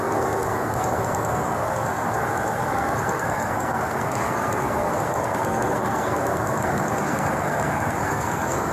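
Outdoor ambience: a steady low hum of distant road traffic, with a high, rapid insect ticking repeating in short trains throughout.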